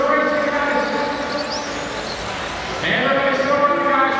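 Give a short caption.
A man's voice over a public-address system, echoing in a large hall, with the words smeared by the reverberation.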